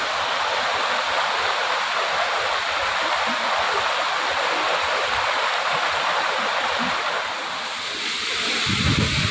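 Steady rush of a tall, narrow mountain waterfall falling onto rocks, its flow low in a dry year. A brief low rumble of wind on the microphone comes near the end.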